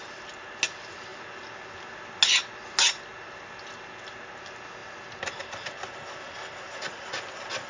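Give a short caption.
A metal spoon clinking and scraping against a stainless steel skillet while stirring peppers and peach slices in their liquid.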